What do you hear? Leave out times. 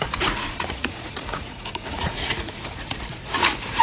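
Cardboard box flaps and a plastic bag being handled as an external hard drive is slid out of its box.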